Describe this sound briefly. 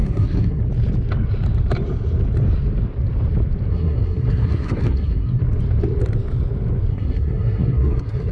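Wind buffeting the microphone of a camera mounted on a mountain bike coasting down a rough dirt singletrack. Many short clicks and rattles come from the bike as it goes over the bumps.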